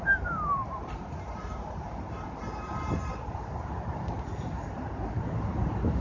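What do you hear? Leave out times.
Outdoor ambience on an open deck.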